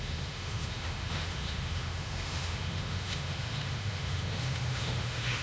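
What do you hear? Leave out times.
Cauliflower leaves rustling and a wicker basket creaking and scraping as the cut plants are packed in and the basket is lifted, over a steady low rumble.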